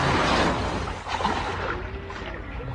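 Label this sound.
elephant splashing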